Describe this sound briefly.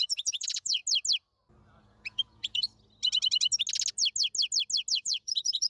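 A wild-caught European goldfinch singing.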